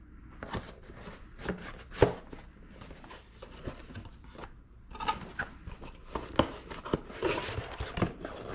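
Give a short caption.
Cardboard product box being handled: scattered taps and knocks.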